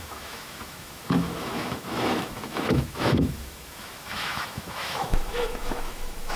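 Dull knocks and scrapes of a long wooden board being moved over wooden floor joists, three separate knocks with the loudest about three and a half seconds in.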